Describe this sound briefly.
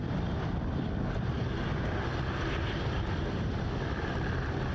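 Royal Navy Merlin helicopter running on the ground with its rotors turning: a loud, steady noise of the turbine engines and rotor.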